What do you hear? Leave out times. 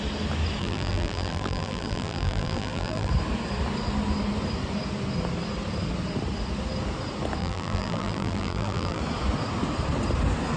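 Crickets chirping, a faint high-pitched chirp repeating at an even pace, over a steady low rumble and hiss.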